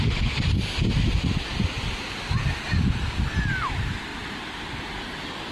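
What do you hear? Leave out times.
Stream water rushing over rocky rapids as a steady hiss, with gusts of wind buffeting the microphone.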